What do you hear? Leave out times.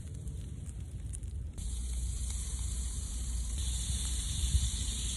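Shrimp skewers and butter sauce sizzling on a cast iron grill over hot coals, a steady hiss that changes abruptly at several cuts.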